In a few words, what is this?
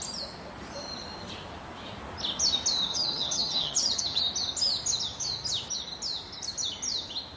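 bird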